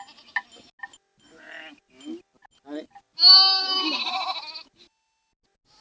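A goat bleats once, loudly, about three and a half seconds in: one drawn-out call lasting about a second and a half. Fainter short sounds from the flock come before it.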